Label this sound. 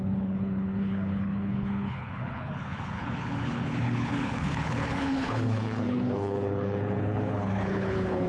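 race car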